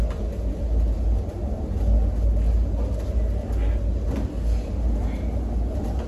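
Steady low outdoor rumble, with a few faint clicks.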